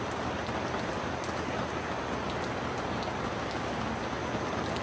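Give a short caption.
Steady heavy rain on a metal roof, with fine ticks of single drops scattered through the downpour.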